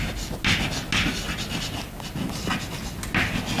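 Chalk writing on a blackboard: faint scratching with a few sharper taps in the first second and another near the end.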